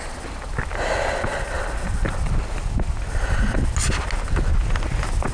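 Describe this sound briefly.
A person breathing hard while walking uphill.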